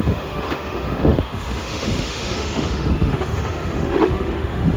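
Amtrak Southwest Chief passenger train moving away down the track, its wheels rumbling and clattering over the rails.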